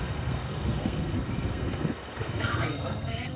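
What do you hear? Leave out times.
Street traffic.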